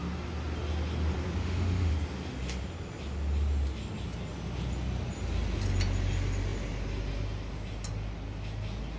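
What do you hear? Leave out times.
Street traffic rumbling, with vehicles passing and the low hum swelling several times.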